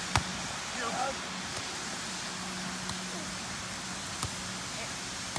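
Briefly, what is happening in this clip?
A volleyball being struck by players' hands and forearms during a rally on grass.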